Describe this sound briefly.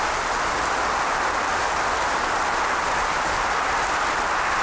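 Heavy rain and wind of a tropical storm beating down on trees and foliage, a steady, even rush that does not let up.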